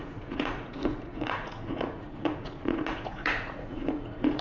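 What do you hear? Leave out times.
Close-miked chewing.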